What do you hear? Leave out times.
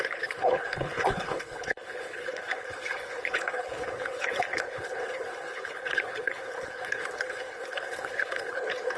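Snorkeling water sounds: gurgling and bubbling water.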